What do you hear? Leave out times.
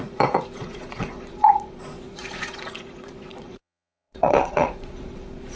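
Water poured from a small glass into clay pots.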